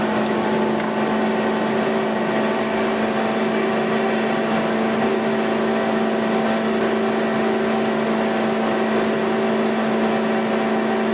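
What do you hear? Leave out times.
Suzuki Swift Sport's engine heard from inside the cabin under way at fairly steady revs.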